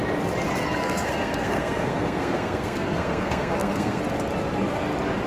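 Steady background hubbub of a busy shop kitchen: indistinct voices over a constant hum, with no single sound standing out.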